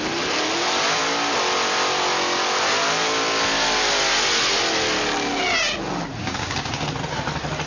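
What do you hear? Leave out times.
Chevrolet Malibu drag car's engine running loud and steady.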